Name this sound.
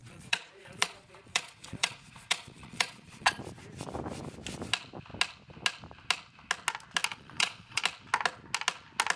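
hammer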